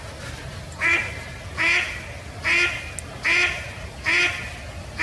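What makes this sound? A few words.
duck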